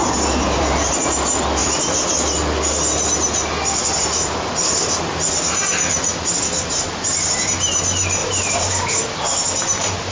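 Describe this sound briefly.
Great tit nestlings begging from inside the nest cavity: a rapid, high-pitched chirring that comes in short bursts with brief breaks and keeps going.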